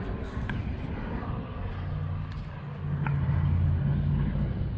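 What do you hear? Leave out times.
Police helicopter circling overhead.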